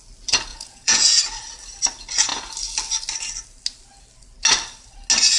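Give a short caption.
Slotted metal spatula scraping and clinking against a metal frying pan as a pancake is slid around and turned over in oil, with the oil sizzling. Several sharp clinks of spatula on pan stand out.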